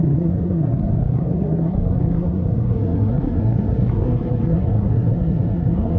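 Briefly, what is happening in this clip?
Snowmobile engine revving up and down in quick rises and falls under load on a snowy hill climb.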